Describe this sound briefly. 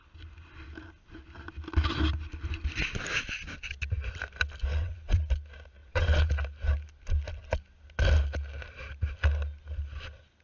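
Spade digging into wet turf and soil: a run of irregular scraping and crunching strokes of the blade through earth.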